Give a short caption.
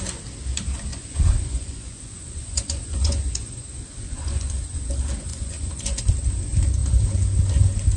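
Scattered metallic clicks and light scraping from a hand-cranked, bar-mounted chainsaw chain sharpener as it is worked and adjusted on a pole saw's chain, over a low rumble.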